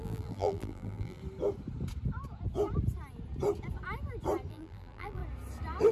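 An animal calling in short bursts, roughly one a second, over a steady low rumble.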